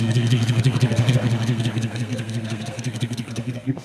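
A man making a low, steady rattling buzz with his voice into a microphone, a mouth imitation of a tombola drum spinning. It fades gradually towards the end.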